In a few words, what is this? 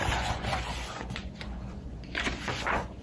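book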